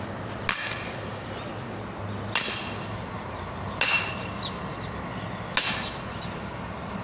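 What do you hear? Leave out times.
Sledgehammer striking the head of a steel tent stake, driving it into the ground.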